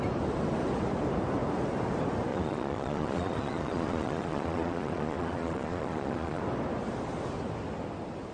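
Steady rush of sea surf, a continuous wash of waves, fading out at the end.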